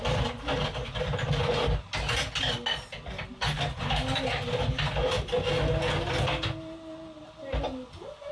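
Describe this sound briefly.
Dishes being washed by hand at a kitchen sink.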